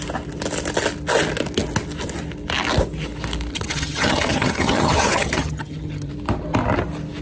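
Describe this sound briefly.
Bubble wrap being handled and pulled off a package: irregular crinkling and rustling, broken by sharp crackles.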